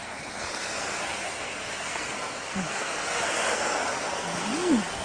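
Surf washing on the shore with wind on the microphone, a steady rush that swells a little about three and a half seconds in. A woman makes two brief wordless vocal sounds, at about two and a half and four and a half seconds in, the second the loudest moment.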